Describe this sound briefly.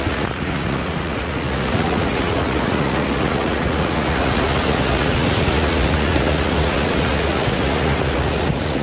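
Steady rushing noise of floodwater, with a low wind rumble on the microphone.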